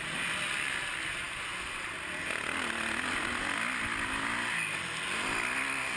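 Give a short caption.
Dirt bike engine heard up close on the bike, its pitch repeatedly climbing and dropping as the rider accelerates and backs off through the turns.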